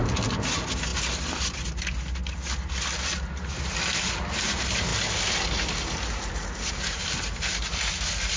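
Eating close to the microphone: bites into crusty Maltese ftira sandwiches, chewing, and a paper wrapper rustling, as a run of short crackly noises.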